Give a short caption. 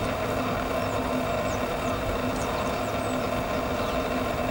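Steady low background hum with faint, brief high chirps now and then.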